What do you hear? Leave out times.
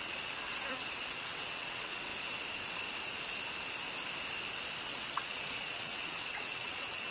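Insects singing.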